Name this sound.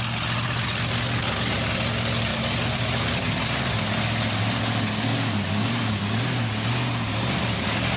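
truck engine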